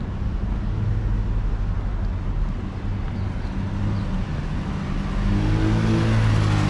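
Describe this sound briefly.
City street traffic: a steady wash of passing cars.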